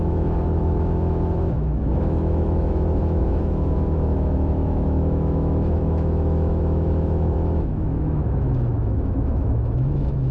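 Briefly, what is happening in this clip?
Buggy's Suzuki GSX-R 600 four-cylinder motorcycle engine running hard at a fairly steady pitch.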